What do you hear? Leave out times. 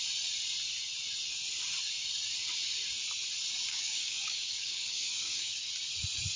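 Double-nozzle spray gun hissing steadily as it sprays a fine mist of liquid under pressure from a hose.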